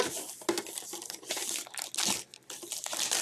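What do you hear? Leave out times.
Plastic shrink wrap crinkling and tearing as it is pulled off a metal trading-card tin, in irregular crackling bursts.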